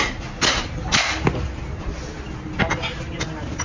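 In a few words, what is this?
hammer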